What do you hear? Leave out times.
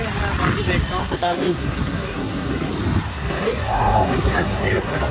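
Motorcycle riding along a road: wind buffeting the microphone over engine and traffic noise, with snatches of talk.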